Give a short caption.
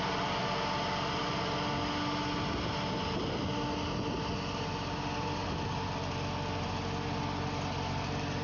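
Allmand Maxi-Heat MH500iQ construction heater's Isuzu diesel engine running steadily at idle.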